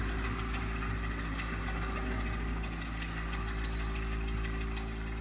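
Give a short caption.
Live stage percussion: a drummer's hand drum tapped lightly over a steady, heavy low drone with several held low notes.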